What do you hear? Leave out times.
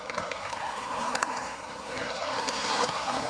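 Skateboard wheels rolling on concrete, growing louder.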